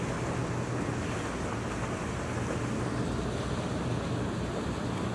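Steady rush of wind buffeting the microphone and water washing past the hull of a moving wooden schooner, with a faint steady low hum underneath. A single short click comes near the end.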